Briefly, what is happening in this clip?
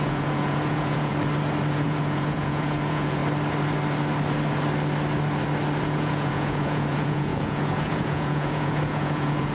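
115-horsepower outboard motor running steadily at cruising speed, a constant drone over a hiss of wind and water from the boat's motion.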